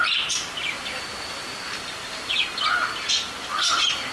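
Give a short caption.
Several birds chirping and calling in overlapping short calls over steady background noise.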